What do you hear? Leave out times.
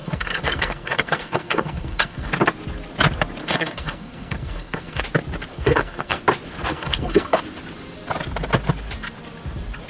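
Irregular clicks, clacks and light rattles of computer hardware being handled as a graphics card is fitted into a desktop PC case, with a few sharper knocks among them.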